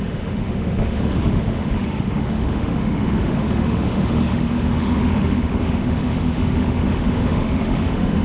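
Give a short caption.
Briggs & Stratton LO206 kart engine, a single-cylinder four-stroke, running steadily under racing load.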